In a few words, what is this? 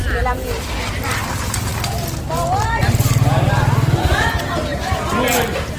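speech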